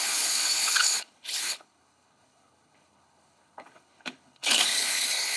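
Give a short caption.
Power drill spinning a socket extension to back out the bolts holding the shroud on a Briggs & Stratton mower engine.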